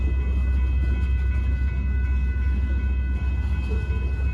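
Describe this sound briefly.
Loaded gravel hopper cars of a Union Pacific freight train rolling past: a steady low rumble of wheels on rail, with a steady high-pitched tone over it.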